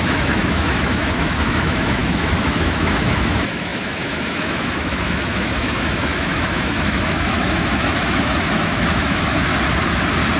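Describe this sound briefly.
Steady rushing noise with no tones.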